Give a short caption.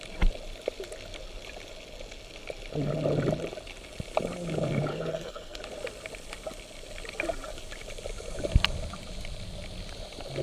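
Underwater sound picked up by a submerged camera: a steady muffled wash of moving water.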